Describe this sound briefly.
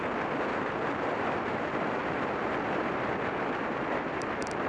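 Steady rushing wind noise on the microphone of a camera moving along a road at speed, with no distinct engine note.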